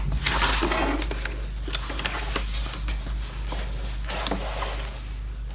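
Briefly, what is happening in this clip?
Large pages of a paperback colouring book being turned by hand: paper rustling and flapping in several bursts.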